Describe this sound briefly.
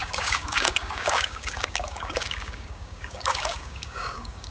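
Shallow stream water sloshing, trickling and splashing in several spells as hands rummage through the muddy bottom feeling for freshwater mussels.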